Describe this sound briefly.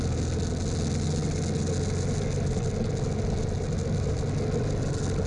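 Suzuki DR650's single-cylinder four-stroke engine running steadily under way on a dirt track, with wind and tyre noise over the bike-mounted camera's microphone.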